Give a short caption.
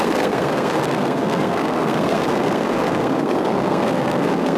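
Wind rushing over the microphone with road and engine noise while riding along at speed.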